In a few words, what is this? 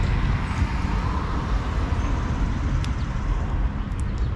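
traffic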